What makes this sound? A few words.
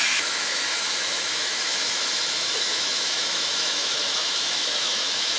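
steam locomotive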